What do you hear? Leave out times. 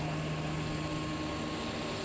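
Wood-plastic composite profile extrusion line running.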